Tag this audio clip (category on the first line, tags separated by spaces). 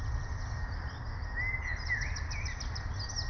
Soundscapes > Nature
phenological-recording raspberry-pi